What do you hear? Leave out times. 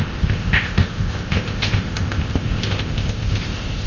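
Thaco Foland truck's diesel engine running low and steady as it reverses slowly down the track, mixed with wind rumbling on the microphone and scattered crackles of branches.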